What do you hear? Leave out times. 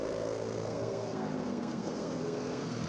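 Motorcycle engine running really loud in traffic. Its steady tone holds.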